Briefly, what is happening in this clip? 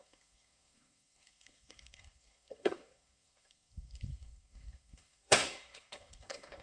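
Bamboo being chopped.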